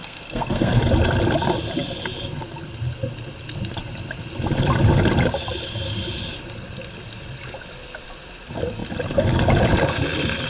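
A diver breathing through a scuba regulator underwater: a low rush of exhaled bubbles, then the regulator's hiss on the inhale, repeating about every four and a half seconds, three breaths in all.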